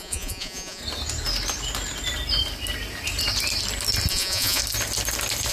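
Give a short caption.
Shrimp egg rolls frying in hot vegetable oil in a pan.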